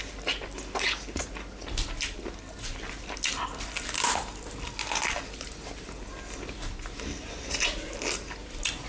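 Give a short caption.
A person eating rice and curry by hand: wet chewing with irregular sharp mouth clicks, smacks and crunches.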